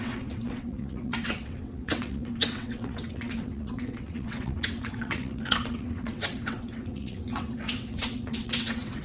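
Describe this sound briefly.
Eating a seafood boil: scattered small cracks and clicks of crawfish and shrimp shells being broken and peeled, with chewing, over a steady low hum.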